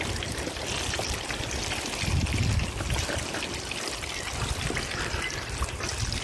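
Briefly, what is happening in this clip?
Hot oil sizzling in a deep-frying pan of chicken bondas, a fine hiss with scattered crackling pops.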